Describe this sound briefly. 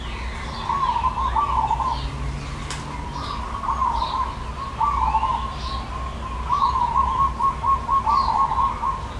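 Birds singing.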